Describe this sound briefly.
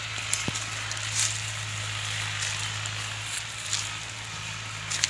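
Bare footsteps on dry leaves and twigs, giving scattered crackles, over a steady low hum.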